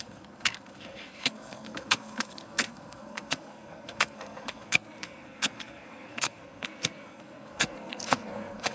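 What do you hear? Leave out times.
Hand ice auger being turned into thick lake ice.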